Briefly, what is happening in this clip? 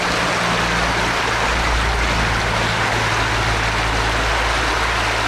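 River water rushing steadily.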